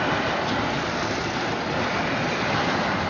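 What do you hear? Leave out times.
Freight train wagons rolling steadily past on narrow-gauge track, a continuous rolling rumble of wheels on rail.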